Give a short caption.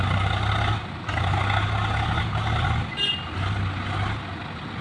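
JCB 3DX backhoe loader's diesel engine running, revving up in several surges as the backhoe digs and swings loads of soil. A few sharp knocks sound over it.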